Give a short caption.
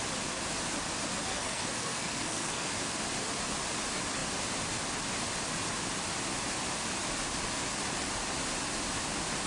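Wide waterfall pouring into a pool, a loud steady rush of water.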